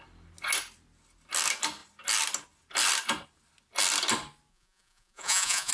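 Hand ratchet wrench clicking in five short bursts, tightening the bolt of a homemade extractor that presses out an exhaust manifold flange stud bolt. A few light metal clicks come before the first burst.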